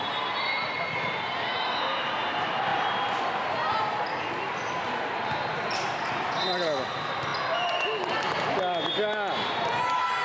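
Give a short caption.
Indoor volleyball rally in a busy, echoing sports hall: ball contacts and sneakers squeaking on the court floor, with players and spectators calling out.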